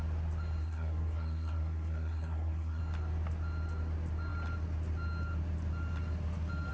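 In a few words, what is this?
excavator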